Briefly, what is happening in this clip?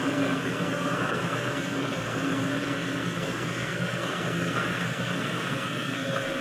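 Sany crawler excavator's diesel engine running steadily under hydraulic load.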